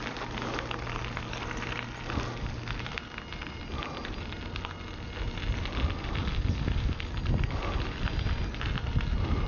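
Bicycle tyres rolling over a gravel path, a steady crackling with scattered small clicks of grit, and wind rumbling on the microphone that grows stronger about halfway through.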